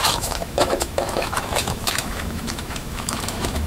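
Oracle cards being gathered off a table and squared into a stack: faint rustling and light clicks of card sliding against card, busier in the first couple of seconds.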